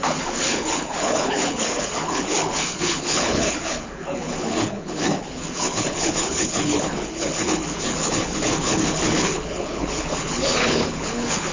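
Hand wiping and scrubbing over the top of a kitchen chimney hood: a continuous, uneven rubbing of repeated strokes, cleaning grease off the hood.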